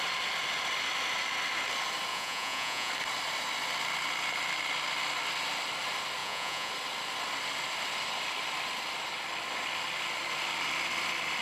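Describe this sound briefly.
Boat engine running steadily at speed on open water: a continuous, even engine drone over rushing noise.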